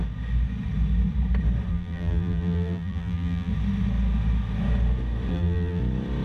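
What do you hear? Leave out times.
Nissan SR20VE four-cylinder engine in a Datsun 1200 rally car, heard from on board, driven hard between about 4,000 and 6,700 rpm. Its pitch climbs again and again under acceleration and drops sharply at gear changes and lifts for corners.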